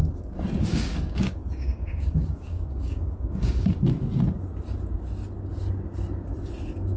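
Gloved fingers scraping and rubbing the rough surface of a concrete statue, loose grit crumbling off, in short scratchy strokes with a longer rasp about half a second in. A sharp tap about three and a half seconds in as the statue is handled and turned on the wooden table, over a steady low rumble.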